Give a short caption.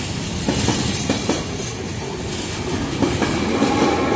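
Freight wagons rolling past at speed: a steady clatter of wheels over rail joints.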